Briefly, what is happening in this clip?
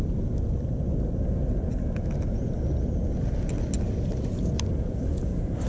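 Wind buffeting the camera's microphone, a steady loud low rumble, with a few sharp clicks scattered through it.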